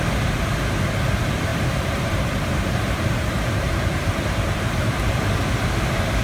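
Steady rush of airflow around the canopy inside the cockpit of a Grob 103 two-seat glider in engineless gliding flight, a low rumble with a hiss above it.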